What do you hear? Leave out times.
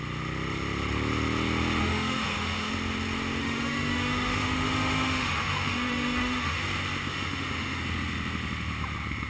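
Aprilia Tuono's 60-degree V-twin engine pulling hard through the gears.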